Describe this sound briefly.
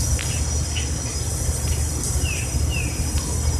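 Outdoor ambience.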